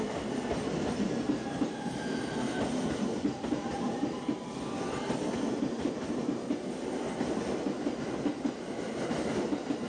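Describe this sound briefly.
Steel wheels of a JR electric commuter train clattering loudly and rhythmically over rail joints as the train runs along the platform.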